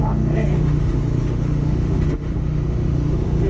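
Motorcycle engine running steadily while riding, with a slight drop in level a little past halfway.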